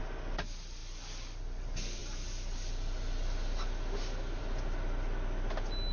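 Semi truck's diesel engine idling with a steady low rumble, overlaid by bursts of compressed-air hissing from the truck's air system, with a couple of sharp clicks. A high repeated beeping starts just before the end.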